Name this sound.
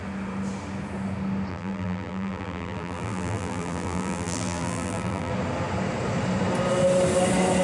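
diesel train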